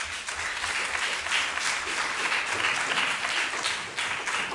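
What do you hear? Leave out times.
Audience applauding.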